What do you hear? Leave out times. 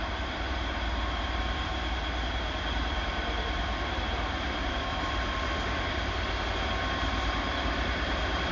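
Class 66 diesel-electric locomotive's two-stroke V12 engine working under power as it accelerates a freight train toward the listener, its deep rumble growing steadily louder.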